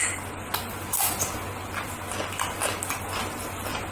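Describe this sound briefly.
Close-up eating sounds: mouth chewing and smacking on rice and chicken curry, with fingers squishing and scooping rice on a plate. Irregular short wet clicks.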